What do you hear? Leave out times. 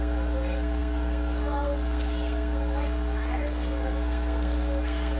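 Loud, steady electrical mains hum with many evenly spaced overtones on the recording, and a faint voice now and then underneath.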